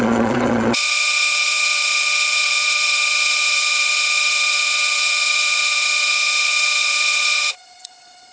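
Benchtop wood lathe spinning an acrylic pen blank while it is sanded with sandpaper: a steady, loud high-pitched whine with hiss. The sound changes abruptly about half a second in and drops suddenly to a much quieter hum near the end, as at edits in the footage.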